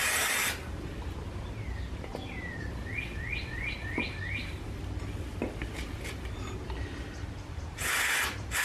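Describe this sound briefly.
Aerosol brake cleaner sprayed through a straw onto a brake caliper bracket and its hardware to wash off grease and dust.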